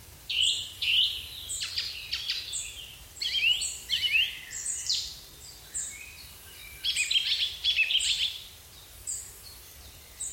Brajni, Kastav, Blackbirds-forest - Brajani, Kastav, Blackbirds-forest
Blackbirds, cuckoo, other birds
rec setup: X/Y Sennheiser mics via Marantz professional solid state recorder PMD660 @ 48000KHz, 16Bit
Croatia, 22 May 2003, 20:00